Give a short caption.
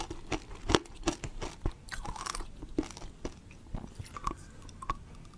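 A hard fish-shaped lollipop being bitten and crunched between the teeth, close to the microphone: a long run of sharp, irregular cracks mixed with chewing.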